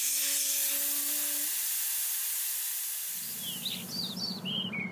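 Air hissing out of an off-road tyre's valve stem as it is aired down, loud at first with a faint whistle, then fading. About three seconds in, birds chirp several times over a low steady hum.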